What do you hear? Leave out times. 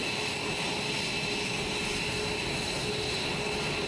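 F-22 Raptor's twin Pratt & Whitney F119 turbofan engines running steadily on the ground: an even rushing noise with a steady high turbine whine over it.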